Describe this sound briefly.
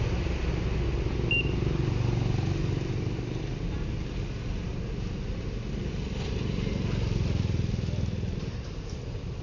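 Wind rushing over the microphone of a camera riding on a moving bicycle, a steady low rumble, mixed with street traffic.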